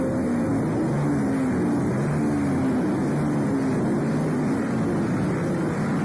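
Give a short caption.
Loud, steady mass of motorcycle engines running and revving together at close range. Several engine pitches rise and fall over one another.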